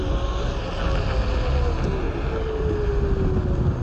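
Onewheel V1 hub motor whining as the board rolls, the pitch falling slowly as it loses speed, over a low rumble of wind and tyre noise on asphalt.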